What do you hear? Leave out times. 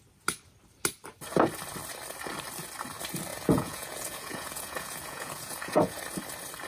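Machete chopping cassava roots on bamboo logs.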